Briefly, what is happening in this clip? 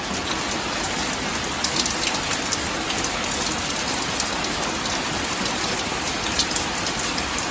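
Steady rain falling, with many close drops tapping sharply on surfaces.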